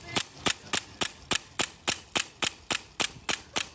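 Airsoft pistol fired in a rapid, even string of sharp shots, about three or four a second, some fifteen in all.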